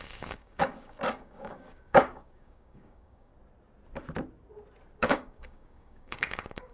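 A tarot deck being shuffled by hand in short bursts of riffling and tapping cards, with pauses between; the sharpest burst comes about one and a half seconds in.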